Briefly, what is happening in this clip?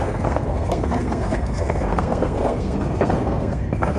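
Passenger train coach running at speed, heard from its open doorway: a steady rumble with a fast, even rattling clatter of wheels and running gear.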